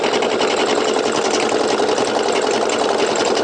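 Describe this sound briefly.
Brother PE800 computerized embroidery machine stitching a design, its needle running in fast, steady strokes.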